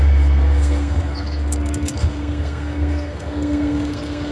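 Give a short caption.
Peterbilt garbage truck with a New Way body running.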